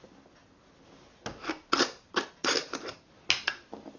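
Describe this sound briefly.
Small glass spice jars being handled: lids clicking and twisting, glass jars knocking on a wooden board, and whole cloves rattling as they are shaken out.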